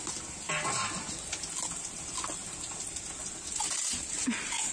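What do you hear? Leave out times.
Sliced onions frying in oil in a karahi: a steady sizzle with scattered sharp pops and crackles.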